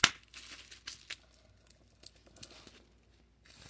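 Close handling noise: rustling and crinkling with a few sharp knocks, the loudest just after the start, and a short quiet spell past the middle.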